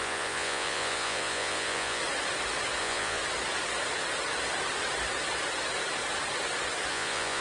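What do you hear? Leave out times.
Heavy rain pouring steadily onto roofs and the ground, a dense, even hiss without let-up.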